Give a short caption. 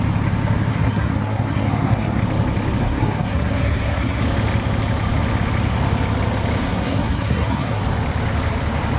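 Nissan Patrol Y61's 2.8-litre turbo-diesel engine running steadily as the vehicle drives along, a continuous low drone.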